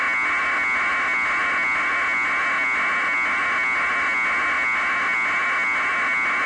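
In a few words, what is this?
buzz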